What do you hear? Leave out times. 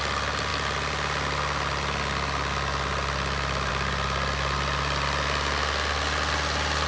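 HMT 5911 tractor's diesel engine running steadily while pulling an implement through soil, its diesel injection pump freshly serviced.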